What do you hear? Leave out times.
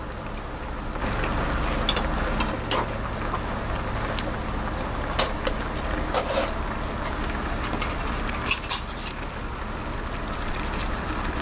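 Soup bubbling at a hard boil in a camping pot over a burning alcohol stove, a steady low rumble and hiss. Several light metallic clinks as the metal stove parts are picked up and handled.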